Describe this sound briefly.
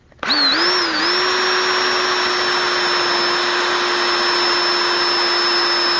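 Cordless drill driving a self-tapping screw into a metal wind-brace pipe. A few short trigger bursts come first.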